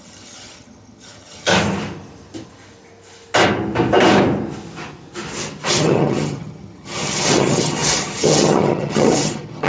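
A broom sweeping a floor: a run of scraping swishes in quick strokes, starting about one and a half seconds in and loudest about four seconds in.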